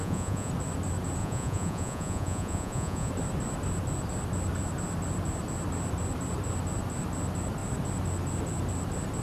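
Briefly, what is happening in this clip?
A large car ferry's engines running as a steady low rumble, with no change in speed or pitch.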